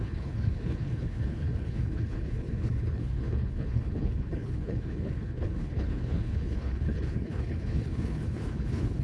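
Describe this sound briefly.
Freight train cars (tank cars, a covered hopper and gondolas) rolling steadily past, steel wheels on rail making a continuous low rumble.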